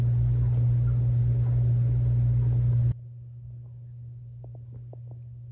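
Steady low electrical hum with a hiss over it, dropping sharply to a much fainter hum about three seconds in. Later, a few faint light taps of a stylus on an iPad screen.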